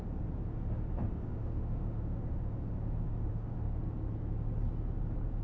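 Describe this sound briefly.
Onboard running sound of a KiHa 75 diesel railcar at low speed.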